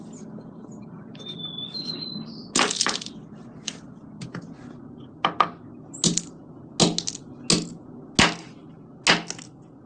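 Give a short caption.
Hammer blows on earbuds lying on a concrete floor.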